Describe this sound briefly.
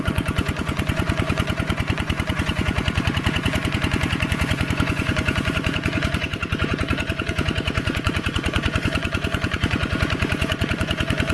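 Small tractor engine running steadily with a rapid, even beat.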